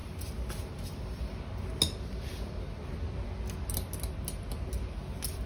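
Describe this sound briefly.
Small clicks and knocks of shoe-shine supplies handled on a tabletop: a polish tin and a small water bottle with its plastic cap.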